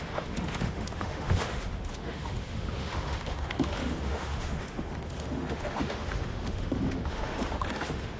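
Kayak paddle strokes splashing and dripping in the water, with wind rumbling on the microphone.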